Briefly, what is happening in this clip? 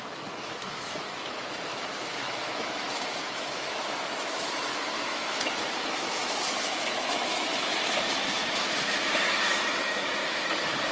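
Yellow ZSSK class 813 diesel railcar unit running past, its engine and wheels on the rails growing slowly louder, with some wheel squeal.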